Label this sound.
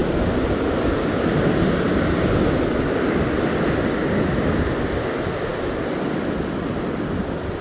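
ocean surf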